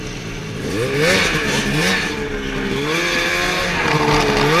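Ski-Doo XRS 800 snowmobile's two-stroke engine idling, then revved about a second in and pulling away, its pitch rising and falling several times with the throttle.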